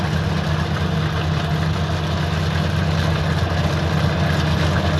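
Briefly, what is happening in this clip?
Bina Pertiwi compact rice combine harvester running steadily while cutting ripe rice, its engine and machinery getting louder as it comes closer.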